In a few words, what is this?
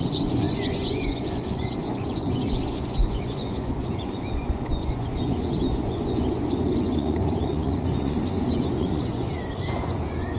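cow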